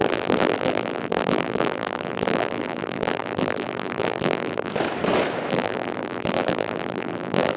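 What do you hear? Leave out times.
Fireworks going off.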